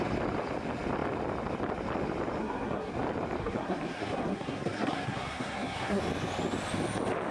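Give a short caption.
John Deere 8570 tractor's six-cylinder turbo diesel running steadily.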